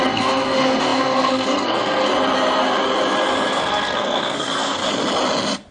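Loud, steady buzz and hiss from a loudspeaker driven by a homemade amplifier, starting suddenly and cutting off suddenly near the end.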